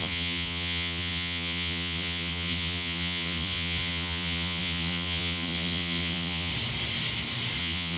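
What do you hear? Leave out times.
Steady, shrill chorus of night insects, over a low steady hum.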